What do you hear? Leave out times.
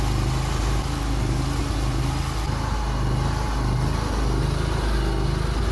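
Engine of a homemade hydraulic mini excavator running continuously while the boom, arm and bucket are worked.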